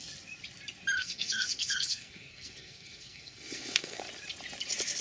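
A flock of ducks passing low overhead, their wings whistling in a rapid pulsed hiss about a second in and again near the end, with three short high notes early on.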